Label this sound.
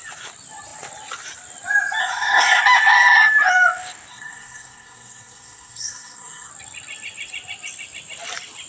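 rooster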